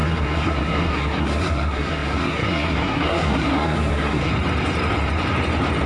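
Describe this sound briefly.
A passenger train running at speed, heard from inside the coach.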